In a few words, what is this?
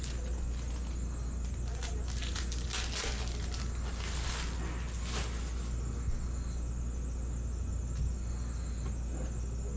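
card pack wrapper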